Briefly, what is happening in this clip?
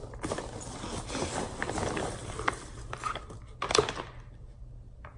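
Packaging being rummaged and handled: packing peanuts and a plastic-packaged camera cleaning kit rustling and crackling in a cardboard box.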